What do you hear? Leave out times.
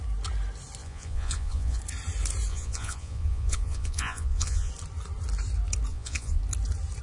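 Chewing and crunching on cooked crab, with scattered sharp cracks as crab shells and legs are broken open by hand, over a steady low rumble.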